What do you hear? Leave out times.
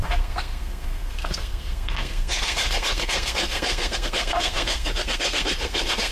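Screwdriver scraping against a hard plastic trim panel. A few scattered scratches come first.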